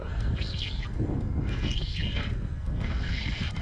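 Spinning reel working against a hooked fish in three short bursts of high, chirping buzz, over heavy wind rumble on the microphone.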